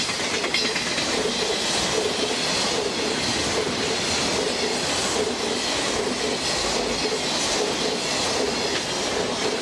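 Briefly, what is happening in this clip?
JR Freight EF65 electric locomotive approaching and passing, hauling a long train of Koki container wagons.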